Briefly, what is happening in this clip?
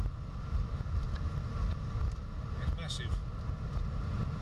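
Car cabin noise while driving: a steady low rumble of tyres and engine.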